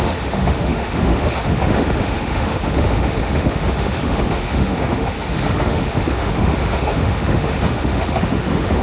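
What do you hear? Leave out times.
Passenger train running along the track: a steady low rumble of wheels on rails with constant rattling.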